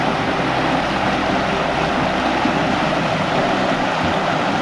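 Shallow mountain creek running over rocks: a steady, even rush of water.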